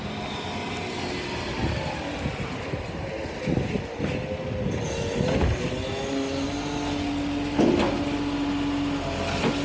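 Volvo side-loading garbage truck's diesel engine running as the truck pulls up to the bins. About five and a half seconds in, a steady whine joins it as the automated arm grips a wheelie bin and starts to lift it, with a couple of sharp knocks from the bin and arm near the end.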